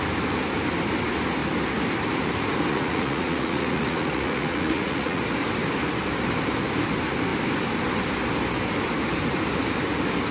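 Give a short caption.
Fast, shallow river water rushing and foaming over broken white water, a steady, even rush with no let-up.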